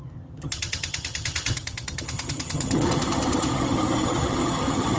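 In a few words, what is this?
gas stove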